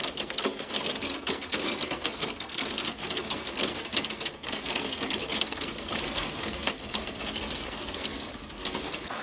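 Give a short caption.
Hailstorm with heavy rain pelting a house's front window and the yard: a dense, steady rattle of countless small impacts.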